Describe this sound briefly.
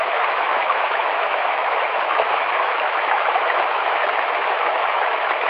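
Shallow stream rushing and splashing over rocks in a steady, even flow.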